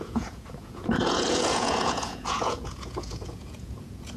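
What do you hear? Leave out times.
Pages of an old paperback being handled: faint paper rustles and small clicks.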